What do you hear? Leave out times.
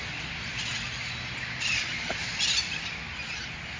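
A flock of feral parrots squawking as it flies overhead, with many harsh, short calls overlapping throughout.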